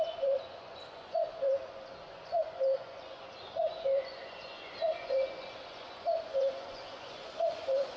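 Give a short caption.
Cuckoo calling its falling two-note 'cuck-oo'.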